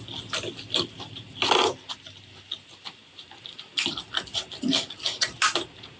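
Close-miked chewing of food: wet mouth clicks and smacks at an uneven pace, with one louder, longer wet burst a little under one and a half seconds in.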